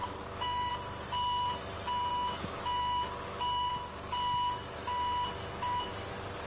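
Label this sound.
reversing alarm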